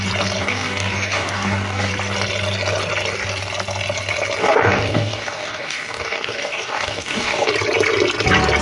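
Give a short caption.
Tap water running into a plastic basin of sliced bamboo shoots, splashing as hands rinse and stir them.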